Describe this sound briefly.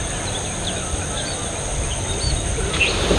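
Rural outdoor ambience: scattered short bird chirps and calls over a steady, high-pitched insect drone.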